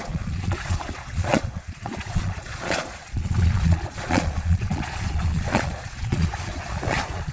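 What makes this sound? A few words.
water splashing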